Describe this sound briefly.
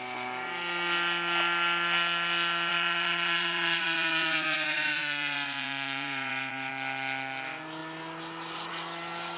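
Desert Aircraft DA50 single-cylinder two-stroke gasoline engine of a giant-scale Top Flite P-51 Mustang model airplane, running in flight and driving its propeller.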